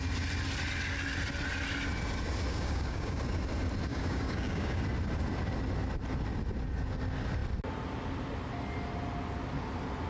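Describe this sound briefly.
Amtrak passenger train passing close by.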